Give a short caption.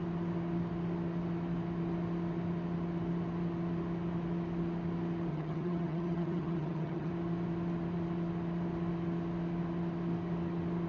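Steady electrical hum, a low tone with its overtones, from the equipment driving a continuously glowing gas discharge tube, with a few faint ticks.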